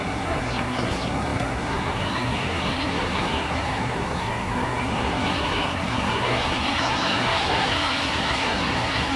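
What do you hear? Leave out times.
Small songbirds chirping and calling here and there over a steady background hiss.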